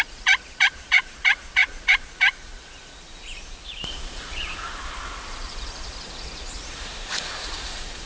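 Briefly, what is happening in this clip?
Wild turkeys calling.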